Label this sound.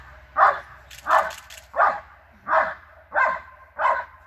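dog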